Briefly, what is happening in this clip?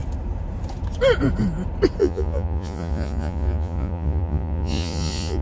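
A woman's short wordless vocal sounds, several brief hums or chuckles, each falling in pitch.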